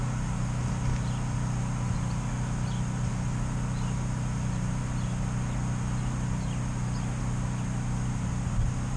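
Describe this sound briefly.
A steady low mechanical hum.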